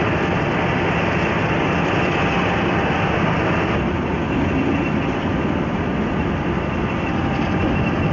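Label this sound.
rail depot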